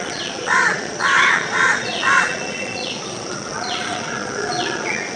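A crow cawing about five times in quick succession, the first call the loudest, then stopping after about two and a half seconds. Another small bird keeps giving short falling chirps roughly once a second.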